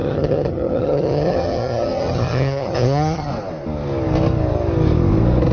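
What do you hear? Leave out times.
125 cc two-stroke trail motorcycle engine revving up and down again and again as the throttle is worked over a slippery muddy trail.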